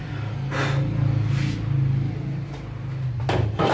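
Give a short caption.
Makita plunge-cut track saw winding down after being switched off.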